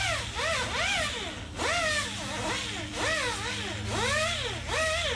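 Handheld power grinder shaving the hard molded edges off a pre-molded foam seat cushion, its whine rising and falling in pitch about twice a second as it bites into the foam and frees up again. A steady low hum runs underneath.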